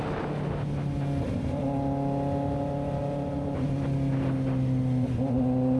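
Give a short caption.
Kawasaki Ninja ZX-4RR's inline-four engine running through an SC Project exhaust while riding.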